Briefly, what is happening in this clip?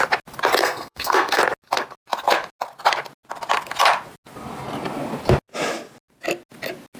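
Plastic coffee pods clicking and clacking as they are set down in a wooden drawer organizer.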